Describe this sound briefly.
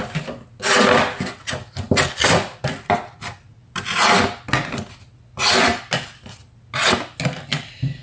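A thin-ground Civivi Dogma folding knife slicing through cardboard and other scrap material.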